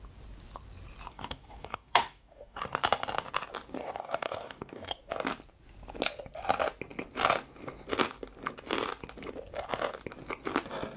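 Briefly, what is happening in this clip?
Close-miked crunching and chewing of a hard, crumbly white chalk-like chunk.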